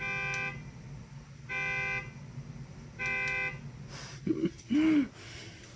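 A car horn honks three times, short even blasts of about half a second each, some 1.5 seconds apart. Two brief vocal sounds follow near the end.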